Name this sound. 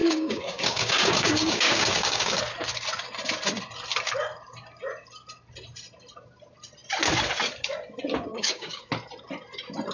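pigeon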